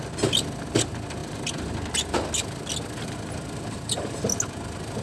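Scattered clicks, knocks and light squeaks of parts being handled at a van's steering wheel, over a steady low hum.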